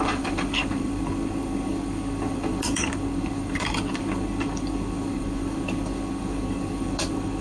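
A few sharp clinks and taps of kitchen utensils against a dish, spaced a second or more apart, over a steady low hum.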